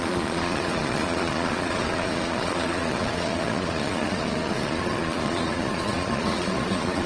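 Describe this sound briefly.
Bolliger & Mabilard floorless roller coaster's chain lift running as a train climbs the lift hill: a steady mechanical rattling hum with a faint whine.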